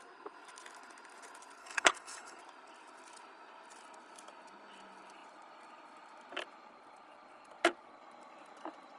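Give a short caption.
Hands handling a plastic-wrapped part and small tools: scattered sharp clicks and knocks, about fifteen in all.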